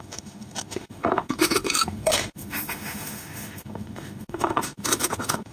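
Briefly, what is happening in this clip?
Glass spice jars with metal screw lids being handled.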